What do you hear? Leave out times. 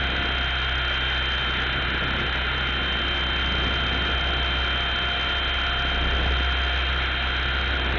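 Multiplex Funcopter electric RC helicopter in flight, heard through its onboard camera: a steady high whine from the motor and rotor over a constant low drone.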